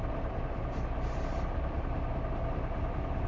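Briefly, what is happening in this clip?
Cabin sound of a 2005 Isuzu Erga PJ-LV234L1 city bus with a manual gearbox, its diesel engine pulling away from a stop and running on steadily.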